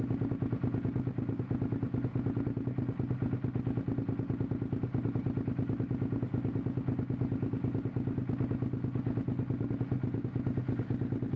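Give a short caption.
Suzuki SV650S's 645 cc 90-degree V-twin running at a steady idle through a Micron aftermarket slip-on silencer, with an even, unchanging note and no revving.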